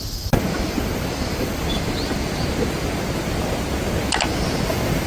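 Steady outdoor background hiss with a few faint high chirps, broken about four seconds in by a quick, sharp double click, the loudest sound.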